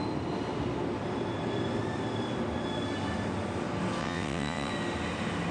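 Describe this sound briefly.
A JR Kyushu 415 series eight-car electric train pulls in alongside a station platform and slows to arrive. Its running noise grows gradually louder as it comes alongside, with thin high squeals from the wheels and brakes coming and going, a lower steady tone sliding slightly down in pitch, and a few sharp clacks.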